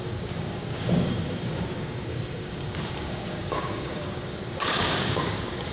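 Badminton rally in a large gym: sharp racket strikes on the shuttlecock, three of them in the second half, a little over a second apart. A dull thud of a step on the wooden court about a second in, and short high squeaks of shoes on the floor.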